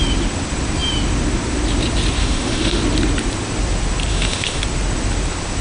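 Two short high chirps that fall slightly in pitch near the start, then light scraping and clicking of a plastic sand toy in sand, with a sharper click near the end, over a steady low rumble.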